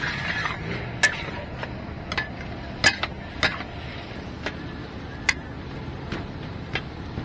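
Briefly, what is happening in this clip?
Metal ladle and spatula scraping and clanking against a large wok as rice vermicelli is stir-fried.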